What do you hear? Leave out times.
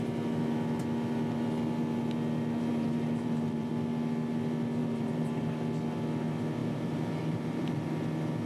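Cabin noise of a Boeing 737-800 in flight: the steady drone of its CFM56 turbofan engines with several low hums and the rush of air along the fuselage, heard from a window seat.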